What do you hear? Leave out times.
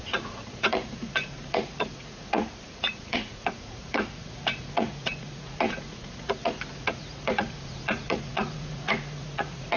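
Axe blows chopping into an oak log to hollow out a dugout boat, each a sharp knock.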